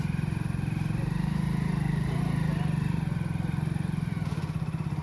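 Motorcycle engine running steadily under way, a loud pulsing drone with road noise, cutting off suddenly near the end.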